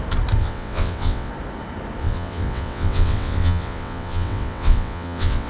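Typing on a computer keyboard: faint, irregular keystrokes, with a few louder clicks.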